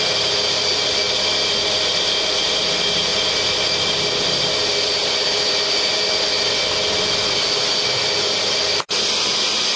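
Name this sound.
motor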